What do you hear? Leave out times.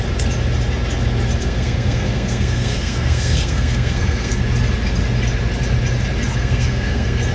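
Steady low machine hum.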